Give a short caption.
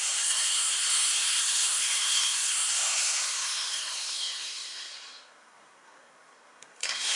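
Electric drill boring the screw holes for a Telecaster-style bridge into the guitar's wooden body.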